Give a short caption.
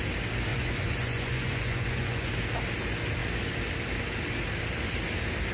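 Night-time outdoor ambience of insects: a steady high-pitched drone with about five short bursts of higher chirping, over a constant low hiss and hum.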